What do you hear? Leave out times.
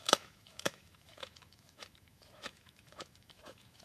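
A Doberman crunching the bones of a raw deer spine.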